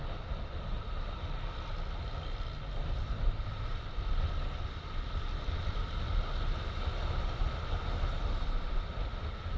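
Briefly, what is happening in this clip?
Emergency siren sounding over heavy wind rush and road noise from a moving motorcycle.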